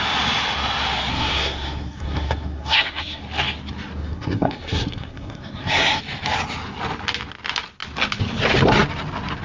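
Fingers and nails brushing, tracing and scratching over the paper of an old calendar page: soft hissing strokes with scattered scratchy ticks between them, and a louder thump about eight and a half seconds in.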